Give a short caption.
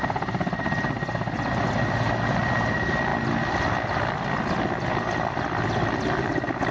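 Mi-8-family military helicopter running on the ground with rotors turning: a steady, loud rotor and twin-turboshaft engine sound with a constant high turbine whine.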